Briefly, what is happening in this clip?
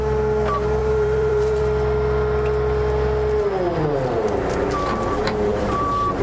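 Bucket truck's Cummins ISC diesel running with a steady hydraulic whine.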